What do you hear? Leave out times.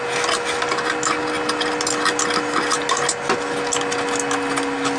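Wooden pallet parts being handled on a workbench: irregular knocks and clatters of pine boards and the plywood deck being moved and set down, with scraping and rubbing of wood between them.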